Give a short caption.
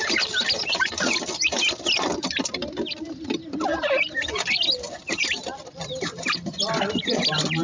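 A group of young grey francolins cheeping and chirping over one another, with quick clicks of pecking and scratching at sand and grain.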